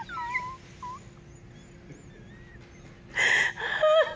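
Dog whining and moaning as it is scratched: faint short rising and falling whines in the first second, then a breathy huff and a louder, wavering moan near the end.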